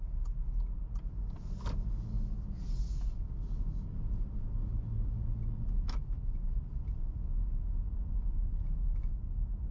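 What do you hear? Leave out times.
A Toyota Fortuner 2.7 petrol SUV being driven, with a steady low road and tyre rumble throughout.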